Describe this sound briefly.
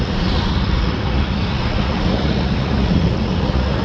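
Sikorsky S-61 helicopter's twin turboshaft engines and rotor running steadily on the ground.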